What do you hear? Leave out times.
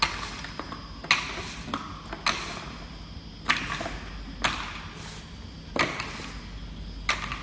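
Automatic top-surface labelling machine running.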